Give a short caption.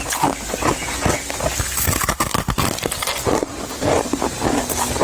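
A frozen clump of crushed ice being bitten and chewed, crunching in a rapid, irregular run of sharp cracks.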